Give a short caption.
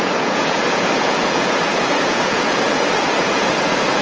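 Shallow river running steadily, a constant rush of flowing water.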